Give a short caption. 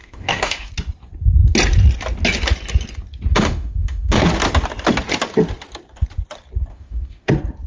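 Thin shore ice on a frozen pond being broken by hand and foot, cracking and crunching in a string of sharp, irregular snaps.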